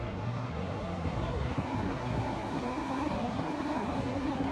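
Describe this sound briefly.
Electric commuter train running across a railway bridge: a steady rumble of wheels on rail.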